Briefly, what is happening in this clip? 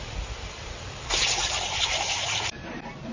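A husky's short drawn-out howl, its pitch bending up and down.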